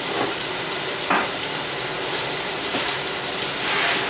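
Fish frying in hot grease in a pan: a steady sizzle, with a sharp click about a second in.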